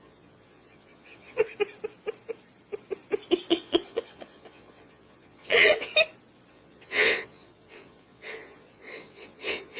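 A person laughing with a wheeze: quick breathy pulses of laughter, then a loud wheezing gasp about six seconds in, followed by softer wheezy breaths.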